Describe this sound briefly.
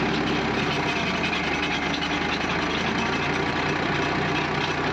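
Tractor engine running steadily under load, driving a PTO-powered post hole digger's auger as it bores into dry, stony soil.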